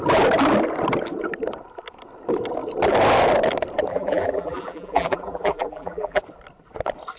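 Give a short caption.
Water sloshing and gurgling against an action camera held in the water, heard through its microphone.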